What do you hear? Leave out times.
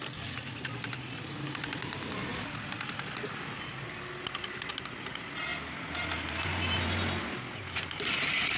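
Hand carving gouges cutting into a wooden relief panel: scattered sharp clicks and scrapes as chips come away, over steady street traffic.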